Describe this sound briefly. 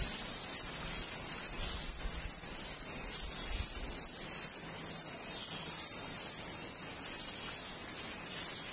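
Insects shrilling outdoors.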